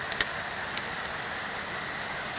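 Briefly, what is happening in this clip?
Steady rushing of a river, with a few sharp clicks and knocks scattered through it.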